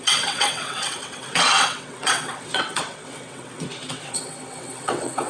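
Metal kitchen utensils clinking and clattering against a pan and dishes: a string of sharp clinks, the loudest about one and a half seconds in, with a few lighter taps near the end.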